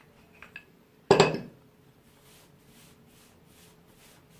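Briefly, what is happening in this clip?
Wooden rolling pin working scone dough on a wooden tabletop.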